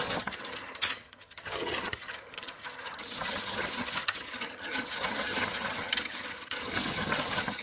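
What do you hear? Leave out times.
Dominoes toppling in long runs.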